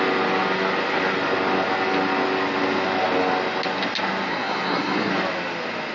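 A steady motor hum that fades away near the end, with two sharp clicks in quick succession about four seconds in.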